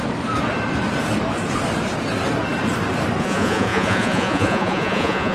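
Double-stack intermodal container cars rolling past at speed: a steady, loud rumble and clatter of steel wheels on rail, with faint thin wheel squeals now and then.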